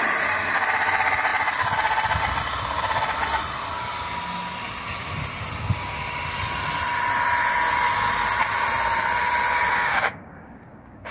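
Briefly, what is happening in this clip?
Cordless electric mini chainsaw running with a steady high whine as it cuts through ivy stems.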